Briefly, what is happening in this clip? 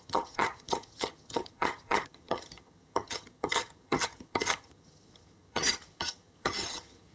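Kitchen knife chopping green onions on a wooden cutting board.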